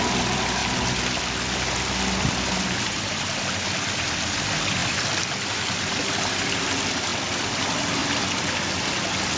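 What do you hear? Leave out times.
Steady rush and splash of a small tiered rock waterfall spilling into a koi pond.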